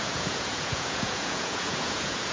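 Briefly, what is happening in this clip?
Steady, even splashing hiss of a tall, thin waterfall pouring off a rock overhang onto the rocks below.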